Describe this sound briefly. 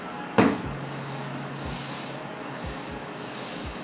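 Lithography ink roller rolled back and forth through tacky ink, hissing in repeated swells with each pass. Two sharp knocks.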